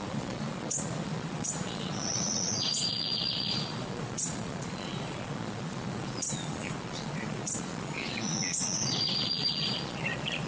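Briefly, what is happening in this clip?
Birdsong.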